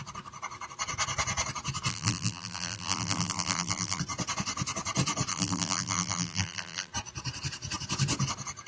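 Coloured pencil scratching on paper in quick back-and-forth strokes, several a second, shading in a small area to cover the white spots. It is faint and grows steadier about half a second in.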